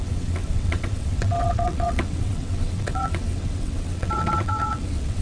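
Phone keypad tones as a number is dialed: short two-tone beeps in quick runs of three or four, with pauses between the runs and a single beep a little before 3 seconds in. A low steady hum lies underneath.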